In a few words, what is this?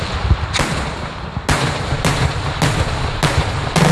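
fireworks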